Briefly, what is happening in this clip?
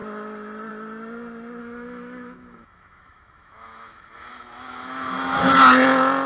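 Rally car engine approaching along a gravel stage, unseen behind the trees: revving hard, changing gear and lifting off.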